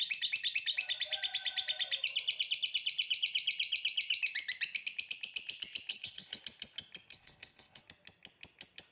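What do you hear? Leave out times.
Lovebird giving a long, very fast chattering trill.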